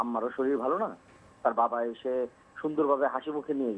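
Only speech: a man talking over a telephone line, his voice narrow and thin.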